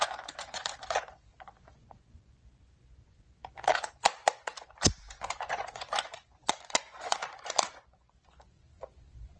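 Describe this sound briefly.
Plastic toy ambulance being handled.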